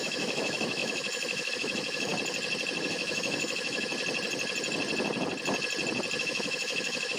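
Piston air compressor running steadily under load: the rapid, even pulsing of the pump under a steady high whine from the motor. It is building tank pressure toward about 120 PSI after its pressure switch was turned up.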